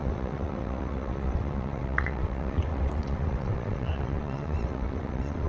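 Steady low rumble of outdoor background noise, with a brief faint click about two seconds in.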